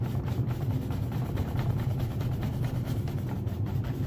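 A bristle brush scrubbing oil paint on a stretched canvas in quick short strokes, about five a second, blending and softening a painted edge, over a steady low hum.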